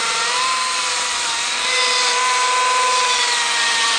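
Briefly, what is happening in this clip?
Chainsaw running at high revs while cutting into a log, in three stretches that stop abruptly. The pitch dips slightly now and then as the chain bites into the wood.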